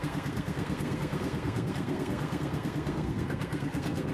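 Boat engine running steadily with a fast, even chug, heard from on board the pumpboat.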